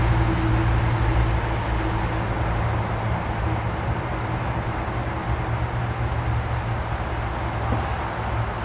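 Steady wind rumble and hiss on the GoPro action camera's microphone, heaviest in the low end and easing off slightly as it goes.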